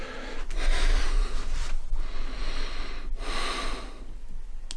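A man breathing close to the microphone: about three long, hissy breaths, with a low handling rumble and a few light clicks.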